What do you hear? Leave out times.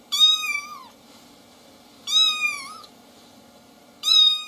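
Cats meowing, one clip after another.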